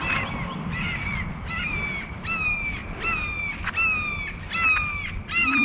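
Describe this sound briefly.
A bird calling over and over.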